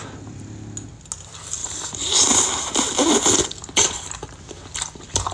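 Cup Noodles being slurped: a hissing slurp of noodles drawn into the mouth lasting about a second and a half, followed by a few small clicks and smacks of chewing.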